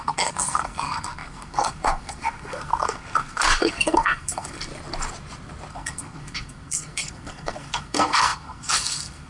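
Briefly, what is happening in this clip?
Trading card packaging being opened by hand: short bursts of crinkling wrapper and cardboard rustling, with scattered taps and clicks.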